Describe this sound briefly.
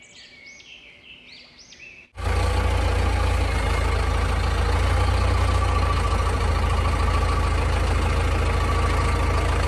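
Birds chirping briefly.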